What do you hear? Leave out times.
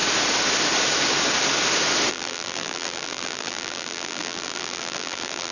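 Steady hiss of an aircraft intercom and radio audio feed between transmissions.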